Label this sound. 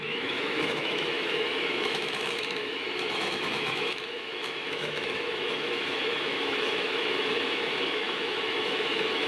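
hand mixer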